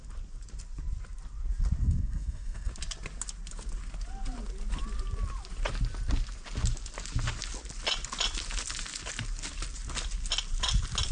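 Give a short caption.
Footsteps crunching and clattering on loose stones and dry leaves, with short clacks of stone against stone, and voices under them.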